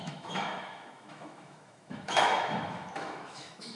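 Squash rally: several sharp, echoing hits of the ball off racquets and court walls, the loudest a little past two seconds in, with brief squeaks of court shoes on the wooden floor.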